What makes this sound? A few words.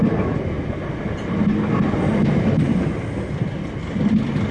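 train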